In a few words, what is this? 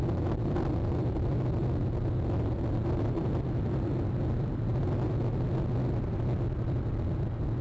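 rumble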